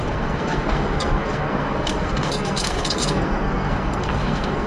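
Metal carabiners on a climbing lanyard clinking and jangling, with a cluster of clinks about two and a half to three and a half seconds in, over a steady low background noise.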